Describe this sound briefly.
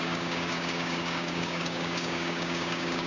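Belt-driven thickness planer from about 1910 running up to speed.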